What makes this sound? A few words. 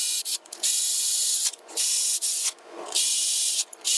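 power ratchet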